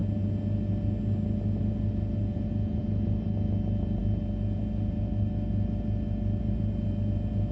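Helicopter engine and rotor noise heard from aboard the aircraft: a steady, loud drone with constant low hum tones that does not change.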